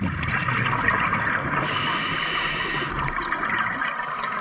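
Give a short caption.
Scuba diver breathing on a regulator underwater: slow breath cycles of hissing intake and rushing, gurgling exhaled bubbles, several times.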